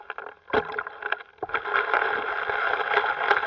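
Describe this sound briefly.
Water sloshing and splashing in a green plastic gold pan as it is dipped in and out of a tub and shaken, washing the lighter gravel and sand over the riffles. A few short sloshes come first.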